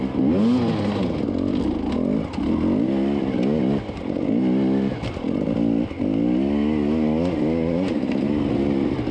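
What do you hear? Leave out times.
Enduro dirt bike engine revving up and down over and over as it is worked at low speed through rough, rocky ground, with a few clattering knocks in between.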